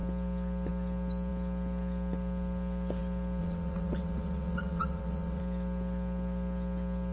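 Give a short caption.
Steady electrical mains hum, with a few faint taps and brief squeaks of a marker writing on a whiteboard.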